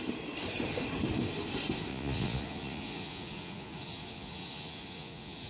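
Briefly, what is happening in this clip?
Passenger train of 25T coaches behind an SS8 electric locomotive running past on the track, its wheels rumbling and clattering over the rail joints.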